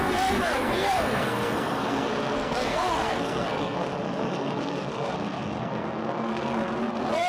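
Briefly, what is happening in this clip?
SK Modified race cars' V8 engines running at racing speed on a short oval, heard both from the track side and close up through an in-car camera.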